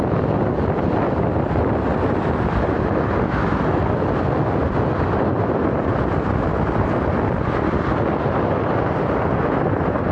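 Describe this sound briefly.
Steady wind rushing over a bike-mounted camera's microphone while cycling, mixed with road noise.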